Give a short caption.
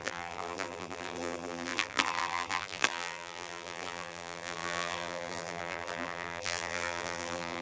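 Skateboard wheels rolling on concrete, broken by frequent sharp clacks and knocks of the board popping, hitting and landing.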